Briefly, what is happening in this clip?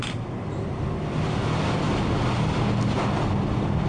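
FM radio hiss from a Nokia H65's built-in loudspeaker: steady static with no clear station, over a low hum.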